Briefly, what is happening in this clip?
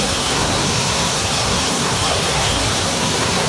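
A waterfall rushing steadily over a rock ledge into a pool, a dense, even wash of water noise.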